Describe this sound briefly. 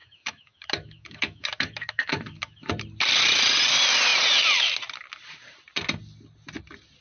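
Impact wrench hammering loose a car's lug nuts, which were sprayed with penetrating oil because they can be hard to come off.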